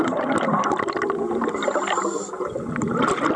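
Masses of air bubbles gurgling and rushing underwater, a continuous dense bubbling with many small pops and crackles.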